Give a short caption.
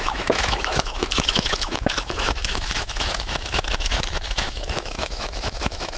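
Freezer frost being bitten and chewed close to the microphone: a dense run of small crisp crunches, with a few sharper clicks now and then.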